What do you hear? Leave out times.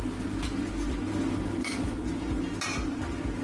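Chicken thighs in teriyaki sauce simmering and sizzling in a stainless steel frying pan, the sauce boiling down to thicken. A metal utensil clinks and scrapes against the pan about half a dozen times as the chicken is turned and basted.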